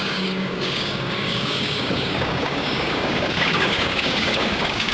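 Engines of several old saloon cars running together in a stock car race: a dense, steady vehicle noise that gets a little louder after the middle.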